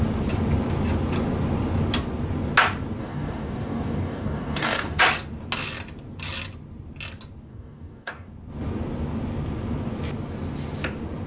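Hand ratchet wrench being worked on the bolts of a ball-screw end mount: a couple of sharp metal clicks, then a run of short ratcheting bursts a little past the middle.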